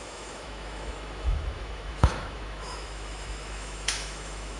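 A few isolated clicks from a computer keyboard and mouse during text editing, the sharpest about two seconds in and another about four seconds in, over faint room hiss.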